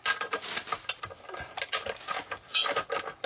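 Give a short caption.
Socket ratchet clicking rapidly in short runs, with a metallic ring, as it backs out a 3/8-inch screw that holds a plastic RV toilet bowl to its base.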